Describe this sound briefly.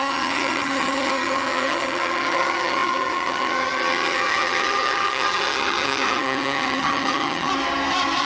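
Mini Late Model dirt-track race car engine running hard through laps. Its pitch climbs gradually as the car comes down the straight.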